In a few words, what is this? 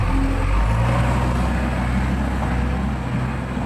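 backhoe engine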